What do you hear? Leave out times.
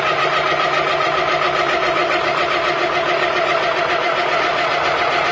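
1926 Savage Arms ice cream refrigeration unit running, its mercury-type hermetic compressor turning as a whole: a steady mechanical hum with a fast warble.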